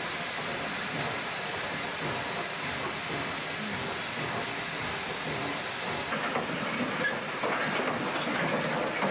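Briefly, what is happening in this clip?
Steam hissing steadily from a standing PKP Ty2 class 2-10-0 steam locomotive.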